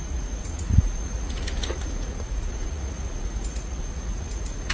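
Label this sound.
computer mouse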